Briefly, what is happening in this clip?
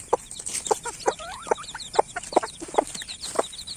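Mother hen clucking in quick short calls while her young chicks peep in high little chirps.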